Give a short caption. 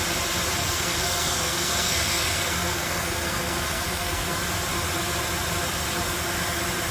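Hot air rework station blowing steadily.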